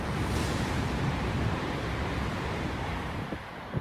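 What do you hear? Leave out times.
N700A Shinkansen train passing through a station at reduced speed under a 200 km/h limit.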